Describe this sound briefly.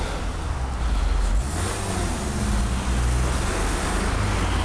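Road traffic noise of cars driving close by on a town street, heard from a moving bicycle.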